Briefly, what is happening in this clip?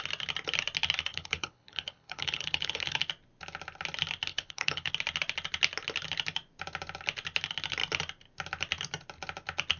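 Typing on a Mont Cervin custom mechanical keyboard with Cherry Wyse Black linear switches, a carbon fiber plate and Key Kobo keycaps.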